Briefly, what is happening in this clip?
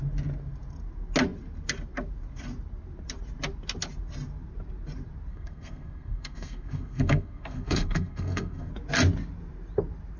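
Irregular clicks and snaps, some sharp and loud, as the old rubber window seal is pried and pulled out of the top of a Fiat 126 BIS door frame.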